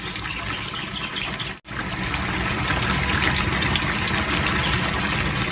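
Chicken afritada in tomato sauce simmering in a frying pan, a steady bubbling. It cuts out for an instant about two seconds in, then goes on a little louder.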